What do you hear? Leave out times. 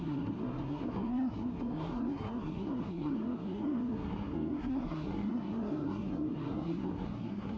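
Motorcycle engine running and revving while riding. Its pitch repeatedly climbs and drops.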